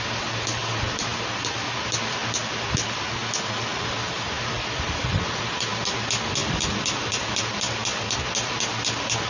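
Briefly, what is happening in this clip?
Small hard plastic clicks as a toy doctor's caliper is handled.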